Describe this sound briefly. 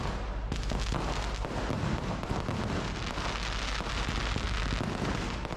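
Fireworks display firing a dense, continuous barrage: rapid bangs and crackling pile on one another without a break.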